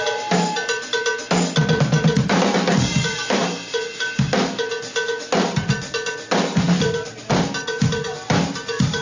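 One drum kit played by two drummers at once: rapid hits on the drums and cymbals, with a ringing pitched note struck over and over.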